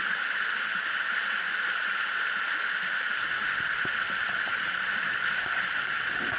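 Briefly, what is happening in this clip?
Shallow stream water rushing and splashing over rocks, with the camera close to the water.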